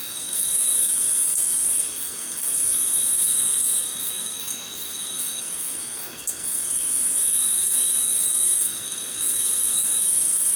Iracambi - moonlight
recorded at Iracambi, an NGO dedicated to preserve and protect the Atlantic Forest
Muriaé - MG, Brazil, 28 July 2017, 21:30